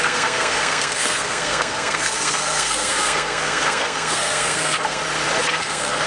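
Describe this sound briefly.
Kubota L48 tractor-loader-backhoe's diesel engine running steadily under work.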